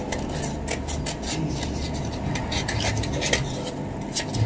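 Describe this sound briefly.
Small craft scissors cutting paper: a long, faint run of short snips and crisp paper cuts.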